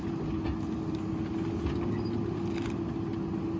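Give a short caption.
Peterbilt garbage truck with a split Heil rear-loader body running with a steady, constant-pitch whine while its cart tippers lift and dump carts into the hopper. Scattered knocks and bangs of carts and tipper come on top.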